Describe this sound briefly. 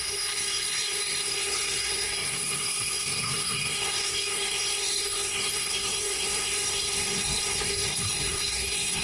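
Dremel rotary tool with a sanding drum running steadily, lightly sanding the inside edge of a cut-out circle in sheet metal: a steady high-pitched whine with the hiss of abrasive on metal.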